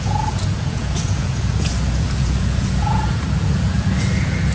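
Outdoor ambience with a steady low rumble, and a short animal call repeated three times, about three seconds apart. There are also a few faint high chirps.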